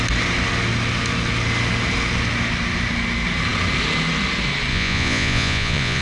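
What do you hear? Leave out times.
Dirt bike engine running while the bike is ridden, its pitch holding mostly steady and shifting now and then with the throttle.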